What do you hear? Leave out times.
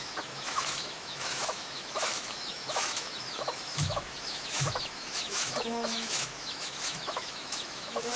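A flock of chickens clucking in short calls while pecking at grain scattered on bare ground, with many brief scratchy taps and a few dull thumps.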